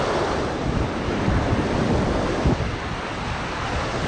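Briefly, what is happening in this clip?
Shallow sea surf breaking and washing, with wind rumbling on the microphone.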